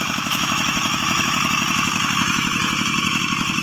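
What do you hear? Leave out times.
Two-wheel hand tractor's single-cylinder diesel engine running steadily under load while tilling a rice field, with a fast, even firing beat.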